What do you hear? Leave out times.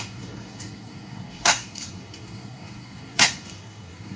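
A full-tang golok tebas (Indonesian machete) with a 30 cm spring-steel blade chopping into a thick wooden branch held upright.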